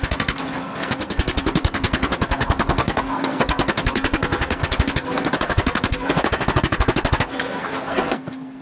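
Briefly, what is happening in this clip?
Sheet-metal shop work on aluminum panels.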